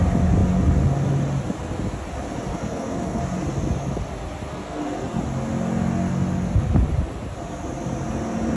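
A steady low mechanical rumble with a low hum that swells and fades a few times.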